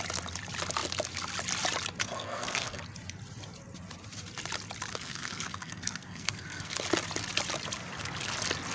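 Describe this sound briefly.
Crumbly charcoal pieces being crushed and squeezed by hand in a tub of water: wet crumbling, sloshing and trickling in irregular surges.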